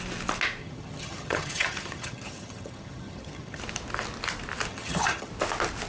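Paper rustling and crinkling in short, scattered bursts as hands handle a folded paper bag and press a glued cardstock circle onto it. There is a quieter stretch in the middle and more handling near the end.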